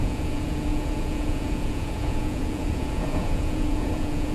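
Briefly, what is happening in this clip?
Meitetsu 6000 series electric train running on track.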